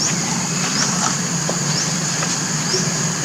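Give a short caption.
A steady high-pitched insect drone.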